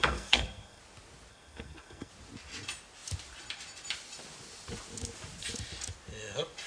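Handling noise of wires and their connectors being pushed and pulled through a ceiling-fan extension rod: scattered clicks, knocks and rustling, with one loud knock about half a second in.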